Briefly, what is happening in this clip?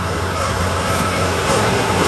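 2004 Dodge Dakota pickup's engine idling steadily, heard under the open hood.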